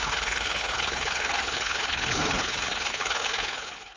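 Loud, harsh, rumbling noise effect that starts suddenly, swells briefly about two and a half seconds in and fades out near the end.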